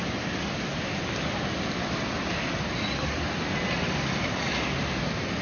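Steady city traffic noise from wet roads below, an even rumble and hiss.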